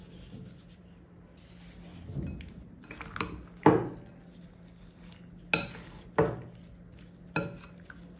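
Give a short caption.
Metal spoon mixing spiced raw chicken in a glass bowl.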